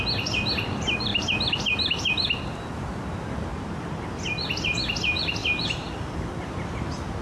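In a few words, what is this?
songbird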